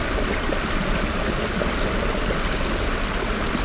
Ottignies-Louvain-la-Neuve, Belgique - Malaise river
The Malaise river, a small river in the woods.
Ottignies-Louvain-la-Neuve, Belgium, 10 July 2016, 15:00